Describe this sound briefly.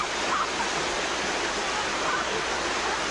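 Steady rushing of a shallow river, with a swimmer splashing through the water.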